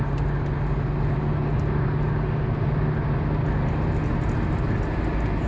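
Volkswagen Golf Mk4 R32's 3.2-litre VR6 engine running at a steady pitch as the car drives at speed, heard from inside the cabin together with tyre and wind noise.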